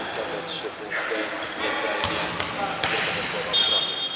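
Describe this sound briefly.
Basketball game in a large sports hall: a ball bouncing on the hardwood court, with players' and coaches' voices calling out over the echoing room.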